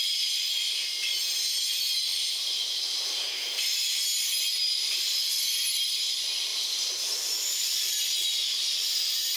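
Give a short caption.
Freight train container flatcars rolling past, their wheels screeching continuously against the rails: an intense, high-pitched friction squeal with whistling tones over the lower rumble of the wheels.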